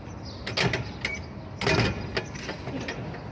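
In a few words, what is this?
outdoor ambience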